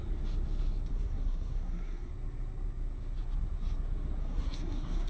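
Suzuki Alto on the move, heard from inside the cabin: a steady low rumble of engine and road noise, with a few faint clicks.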